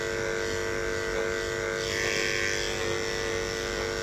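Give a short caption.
Corded electric pet clipper running with a steady hum as it shaves a Maine Coon cat's long coat.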